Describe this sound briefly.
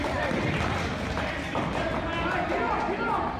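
Basketball game sound on a hardwood court: a ball dribbling and players and spectators calling out throughout.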